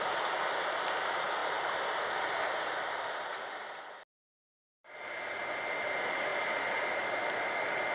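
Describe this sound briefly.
Forced-air blast roaring through a charcoal-fired homemade foundry melting aluminium, a steady rushing noise with a high motor whine.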